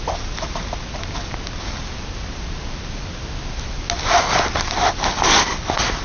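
Steady low hiss. About three and a half seconds in comes one sharp click, followed by a couple of seconds of scattered clicks and rustling.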